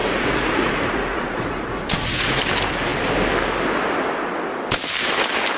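Lee-Enfield No 4 Mk I* .303 rifle firing during rapid fire: two sharp shots about three seconds apart, with lighter clicks after the second as the bolt is cycled. A steady rushing background noise runs underneath.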